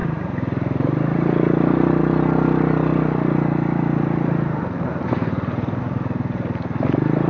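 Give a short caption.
Small motorcycle engine running while being ridden.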